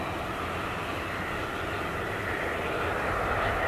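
Antonov An-140 turboprop airliner taxiing, its twin turboprop engines running with a steady drone that grows slightly louder near the end.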